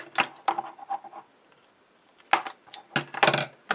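Red-liner double-sided tape pulled off its roll and pressed onto a cardstock strip: scratchy crackles and clicks for the first second and a half, a short pause, then another scratchy burst about two and a half seconds in.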